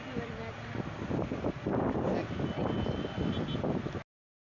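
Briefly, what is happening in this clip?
People's voices talking in a room.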